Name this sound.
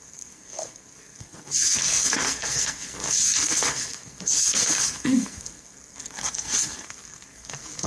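pencil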